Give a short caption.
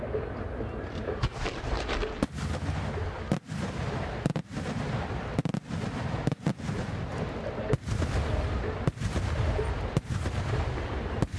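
Fireworks display firing continuously.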